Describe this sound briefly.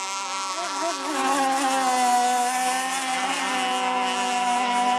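Two radio-controlled racing boats running at speed, their motors making a continuous buzzing whine whose pitch wavers gently up and down as they run and turn.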